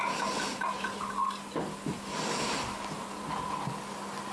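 Liquor glugging from a bottle into a small glass for about the first second and a half, followed by a couple of sharp clicks.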